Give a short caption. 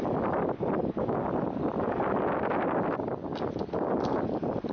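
Gusty wind buffeting the microphone, loud and uneven, over the low running of an EMD J-26 diesel locomotive pulling a train slowly out of the yard.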